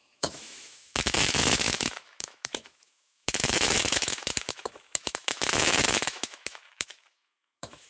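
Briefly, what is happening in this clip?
Small seven-shot crackling mine cake firing.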